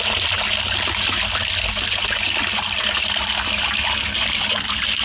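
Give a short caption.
Small solar-pumped garden waterfall: water trickling and splashing steadily as it spouts from a mask into a shallow basin and spills over the basin's edge.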